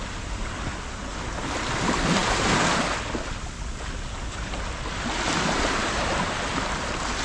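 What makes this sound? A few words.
ocean waves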